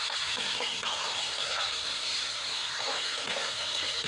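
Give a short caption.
Sliced onions sizzling in hot oil in a metal wok, with frequent clicks and scrapes of the metal spatula against the pan as they are stirred.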